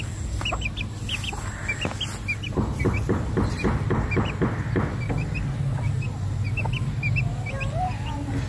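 Aseel hen clucking, with a quick run of low clucks at about five a second for a couple of seconds near the middle, while her chick gives short high peeps throughout.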